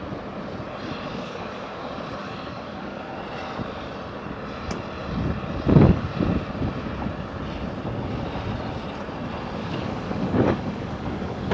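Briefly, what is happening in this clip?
Caterpillar D7E diesel-electric crawler dozer running steadily as it pushes earth, with the clatter of its tracks.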